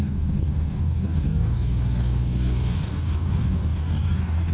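Pickup truck engine running in thick mud, a loud low drone whose pitch shifts up and down in steps.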